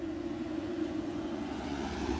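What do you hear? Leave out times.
Truck engine approaching, its running note and rumble growing steadily louder as it nears.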